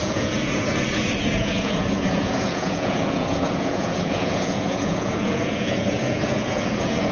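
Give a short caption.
Propane roofing torch burning steadily. Its flame is heating the underside of a torch-on bitumen roll-roofing membrane so the roll melts onto the roof as it is unrolled.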